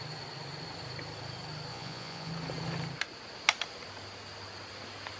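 A PCP air rifle shot: a short sharp crack a little under three and a half seconds in, with a fainter click just after, over a steady high insect drone.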